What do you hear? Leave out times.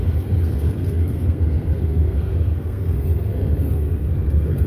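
Double-stack intermodal well cars of a freight train rolling past: a steady, loud low rumble of wheels on rail.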